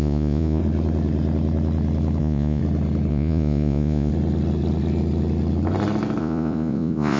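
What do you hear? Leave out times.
Coyote-swapped Ford F100's 5.0 DOHC V8 firing up suddenly and settling into a loud, steady idle.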